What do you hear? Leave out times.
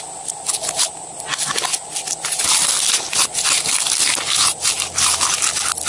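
Glossy slime being squeezed in the fingers and peeled off a plastic toy, making sticky crackles and clicks.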